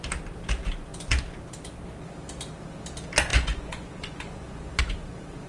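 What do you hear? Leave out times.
Computer keyboard keystrokes: single key presses at irregular intervals, a few of them louder with a low thud.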